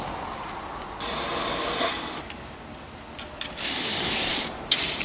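Aerosol can of rust-inhibitor spray hissing in three bursts: a longer one about a second in, then two shorter ones close together near the end.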